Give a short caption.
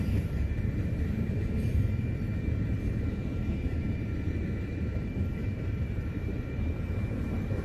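Double-stack container well cars of a freight train rolling past, their steel wheels giving a steady low rumble on the rails, with a thin, steady high-pitched squeal over it.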